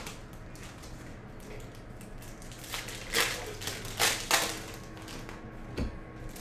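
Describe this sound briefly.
Foil trading-card packs being handled and ripped open, with crinkling and crackling of the wrappers in irregular clusters of sharp noises.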